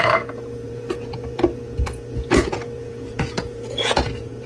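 A few scattered light clicks and taps of a measuring spoon against a spice container as curry powder is spooned out, the loudest about two and a half seconds in.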